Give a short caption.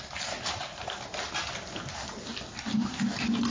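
Llewellin setter puppies eating a weaning meal from a stainless steel pan: wet lapping and chewing with frequent light clicks and clinks against the metal.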